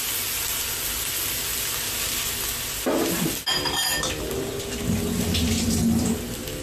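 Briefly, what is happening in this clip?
Rice vermicelli and water mimosa sizzling in a hot metal wok as they are stirred and tossed.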